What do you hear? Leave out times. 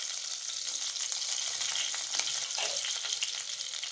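Mustard oil sizzling and crackling steadily in a kadai as it heats.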